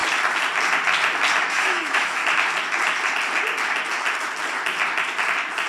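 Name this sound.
applause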